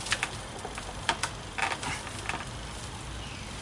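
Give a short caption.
Plastic propeller clicking and knocking against the shaft of an electric trolling motor as it is pushed and twisted on by hand.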